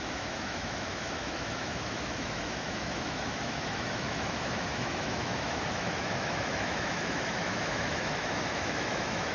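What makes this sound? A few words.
stream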